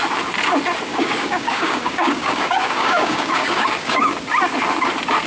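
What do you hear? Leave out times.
Litter of newborn Irish red and white setter puppies nursing, with many short, overlapping high squeaks and whimpers and frequent small clicky noises.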